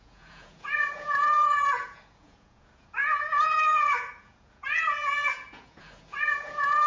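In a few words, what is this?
cat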